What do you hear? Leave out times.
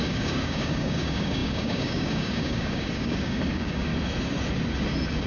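Freight cars rolling slowly past on steel wheels: a steady rumble with clacking over the rail joints. Brief, faint high-pitched wheel squeals come and go.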